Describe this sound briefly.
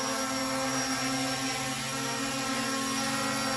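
ZLL SG907 Max quadcopter hovering in place hands-off, its four brushless motors and propellers giving a steady whine made of several even tones.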